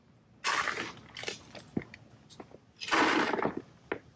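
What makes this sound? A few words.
gravel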